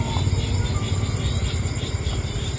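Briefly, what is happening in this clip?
Night insects calling.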